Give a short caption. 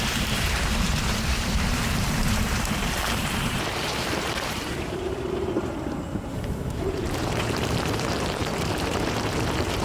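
Dakgalbi sizzling on a hot cast-iron cauldron lid, with wooden spatulas stirring and scraping the chicken and cabbage.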